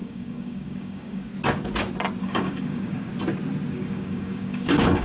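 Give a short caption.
Interior bedroom door opening with a few clicks of the handle and latch.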